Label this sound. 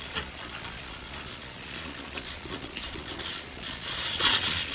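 writing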